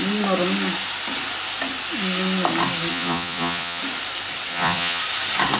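Onions sizzling in hot oil in an aluminium frying pan, stirred with a wooden spatula that scrapes and taps against the pan. A low voice sounds now and then in the background.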